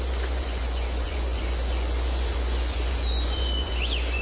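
Steady outdoor ambience, a faint even hiss over a low hum, with a few faint high bird chirps about three to four seconds in.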